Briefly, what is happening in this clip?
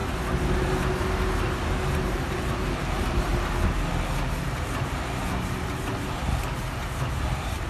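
Epson L1300 inkjet printer printing: the print-head carriage shuttling back and forth and the feed rollers advancing the sheet, a steady mechanical whirring with a low hum underneath.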